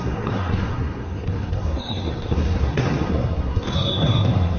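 Players in play on an indoor court: a ball thuds on the floor, and sports shoes squeak briefly on the court surface, around 2 s in and again near 4 s.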